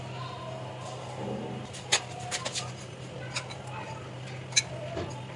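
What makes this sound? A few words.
spoon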